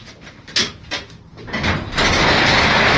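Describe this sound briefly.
Overhead garage door being opened: a few light clicks.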